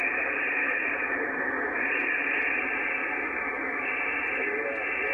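Icom IC-746 HF transceiver receiving on 40-metre lower sideband (7.255 MHz): its speaker plays a steady hiss of band static, narrowed by the receive filter. Faint, garbled sideband voices come through near the end.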